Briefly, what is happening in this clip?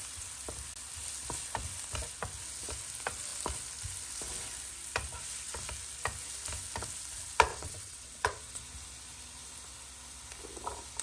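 Diced vegetables sizzling in a nonstick pan while a wooden spoon stirs and scrapes them, with scattered sharp knocks against the pan.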